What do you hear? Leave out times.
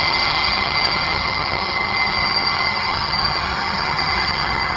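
Boeing 757 freighter's two jet engines whining steadily at low taxi thrust.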